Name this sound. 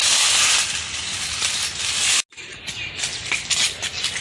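dry leaves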